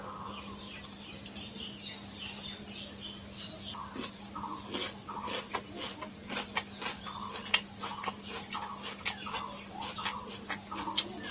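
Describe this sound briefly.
Close-up chewing and crunching of raw onion and okra.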